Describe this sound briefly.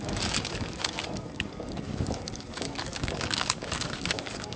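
Plastic cling film crinkling in a run of irregular crackles as a hand presses it down over a glass baking dish.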